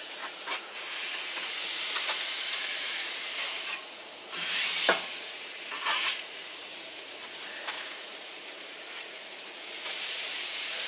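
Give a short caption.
80/20 ground-beef patties sizzling on a hot griddle plate over charcoal.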